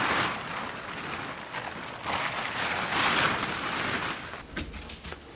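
Plastic tarp rustling and swishing in repeated swells as it is pulled and spread over tomato plants to shield them from frost. It dies down near the end, with a few light clicks.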